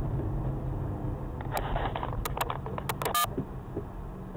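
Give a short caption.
Car cabin driving noise, a steady low rumble of engine and tyres.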